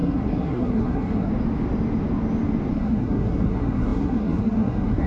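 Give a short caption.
Lastochka electric train standing at the platform, its onboard equipment humming steadily.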